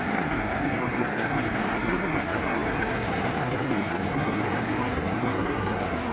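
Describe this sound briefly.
Super heavy-duty lathe running as it turns a large steel roll: a steady mechanical noise with a faint hum.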